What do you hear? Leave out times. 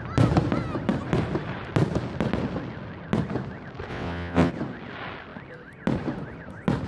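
Aerial fireworks display.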